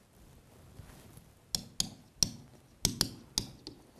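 Pen tip tapping and clicking against the screen of an interactive whiteboard while writing: a run of about seven or eight sharp taps, starting a little under two seconds in.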